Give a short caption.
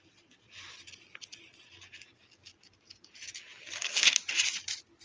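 Thin Bible pages being turned by hand: a series of short paper rustles and flicks.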